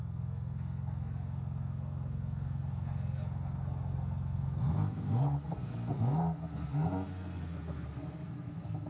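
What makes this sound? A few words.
car engine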